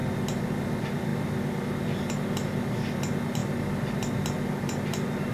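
A steady low hum with faint, irregularly spaced ticks and clicks.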